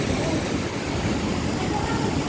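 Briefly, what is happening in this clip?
Steady wind rumble on the microphone, with faint voices of people talking in the background.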